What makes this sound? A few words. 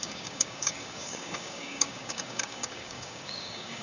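nuts and washers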